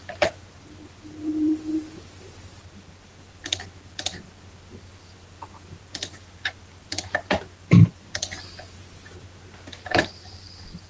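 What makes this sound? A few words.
computer clicks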